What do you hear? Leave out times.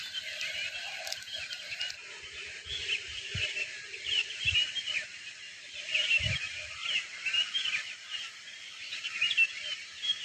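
Dense evening chorus of many small animals calling at once: rapid, overlapping short high chirps.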